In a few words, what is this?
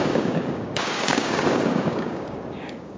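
shotgun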